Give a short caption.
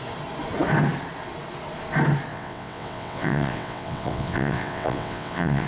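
Steam locomotive's exhaust beats heard from a carriage window as the train pulls away.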